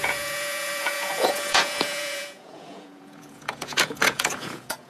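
A steady hiss with a faint hum for about two and a half seconds, broken once by a loud sharp click. Then, about four seconds in, a quick run of hard plastic clicks and knocks as a red industrial power plug is snapped together onto its cable.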